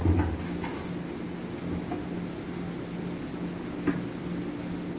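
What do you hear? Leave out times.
A plastic dust-collection drum being handled and fitted under a dust extractor's hopper.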